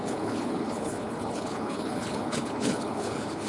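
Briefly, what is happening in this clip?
Bristle brush scrubbing and blending oil paint on textured canvas: a soft, repeated scratching.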